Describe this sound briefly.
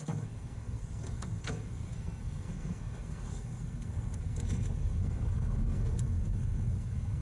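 Light clicks and rustles of insulated wires and electrical tape being handled while a harness is bundled.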